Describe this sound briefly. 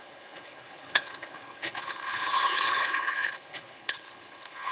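Stainless-steel kitchen knife blade scraped across a water-wetted Smith's Tri-Hone sharpening stone.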